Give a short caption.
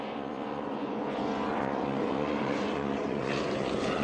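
Pitts Model 12 aerobatic biplane's nine-cylinder radial engine and propeller running at high power through aerobatic manoeuvres. The engine note bends in pitch as the plane manoeuvres.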